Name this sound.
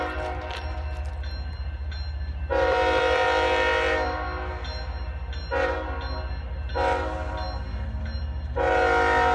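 train horn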